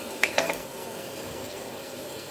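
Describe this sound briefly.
Watery mustard-and-poppy-seed gravy simmering in a wok, a steady hiss.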